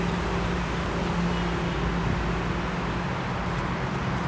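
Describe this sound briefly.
Steady road traffic noise, a constant rumble and hiss with a low hum underneath.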